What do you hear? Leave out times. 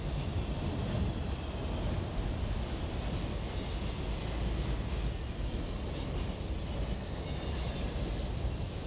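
Loaded autorack freight cars rolling past at about 47 mph: a steady rumble and clatter of steel wheels on rail. High-pitched wheel noise swells and fades several times.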